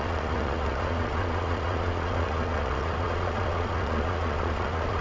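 BMW E46 straight-six engine idling steadily at about 700 rpm. The tube from the valve cover to the oil separator has been reconnected, closing a large vacuum leak, and the fuel trims are settling back to normal.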